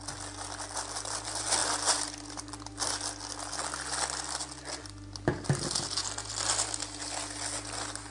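Wax paper crinkling and rustling under a clothes iron slid back and forth over it on a nylon rain jacket, heat-bonding loose seam tape back down. There are a couple of short knocks a little past halfway, and near the end the paper is peeled off and lifted.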